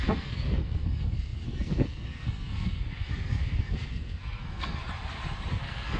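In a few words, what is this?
wind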